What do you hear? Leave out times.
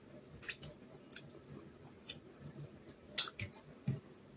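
Close-up eating sounds of a person chewing snail curry and rice, with wet mouth smacks and scattered small clicks as the snail shells are handled. A few louder, short sucking or smacking bursts stand out.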